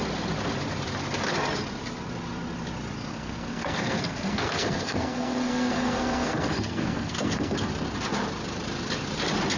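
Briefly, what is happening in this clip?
Garbage truck at work: the engine runs and briefly holds steady, higher tones, with repeated loud clanks and bangs and air-brake hisses.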